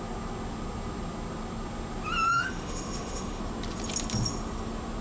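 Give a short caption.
Tortoiseshell-and-white cat meowing at a bug on the wall she can't reach.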